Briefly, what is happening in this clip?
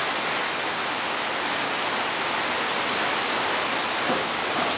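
Steady, even rush of water.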